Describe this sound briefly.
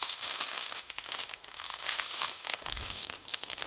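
Plastic packaging of a diamond painting kit crinkling as it is handled: the canvas and a strip of small plastic bags of round drills.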